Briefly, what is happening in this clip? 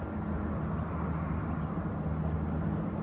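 Steady low engine hum, like distant traffic or a running motor, holding even throughout.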